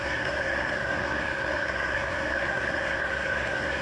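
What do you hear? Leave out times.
Paramotor engine and propeller running at a steady throttle in flight, a constant drone whose pitch does not change.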